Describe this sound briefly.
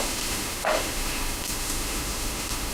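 A wooden spoon knocking and scraping in a frying pan as onion-and-pepper sofrito is spooned out. There are a few faint knocks.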